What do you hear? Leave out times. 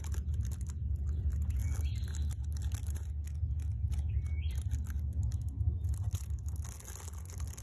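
Clear plastic wrapper crinkling and crackling in the fingers as a small plastic toy is picked out of it, over a steady low hum.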